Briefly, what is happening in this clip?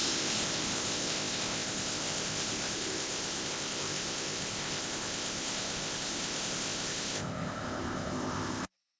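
Diesel pusher RV's engine running with its exhaust brake engaged: a loud, steady rushing air hiss, which the mechanic traces to air or exhaust leaking out past the brake when it closes.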